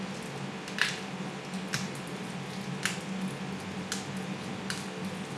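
Clear slime packed with Orbeez water beads being squeezed and stretched by hand, giving short wet squishing pops about six times, the loudest about a second in, over a steady low hum.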